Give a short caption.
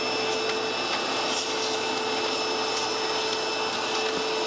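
Vacuum cleaner running steadily, a rush of air with a steady whine. Its hose nozzle is sucking dirt out of the inside of a laser printer.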